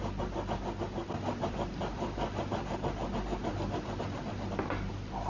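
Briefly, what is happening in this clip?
A graphite drawing pencil scratching on paper in quick, even back-and-forth strokes as a swatch is shaded in with a 3B pencil.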